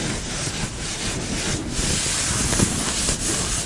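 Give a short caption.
Soft, continuous scratching and rubbing strokes of a roleplayed ASMR back scratch.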